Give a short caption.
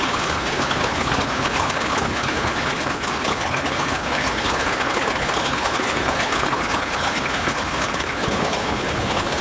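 Type 69 tank's 38.8-litre V12 diesel running after a start, its sound shifting in tone a couple of times. It runs unevenly: it seems a few cylinders are not firing, which the crew puts down to low compression or the fuel injectors or injection pump.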